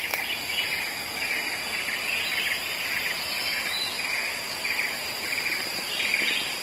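Forest ambience: insects chirping in short rapid bursts that repeat about once or twice a second, over a thin steady high-pitched drone.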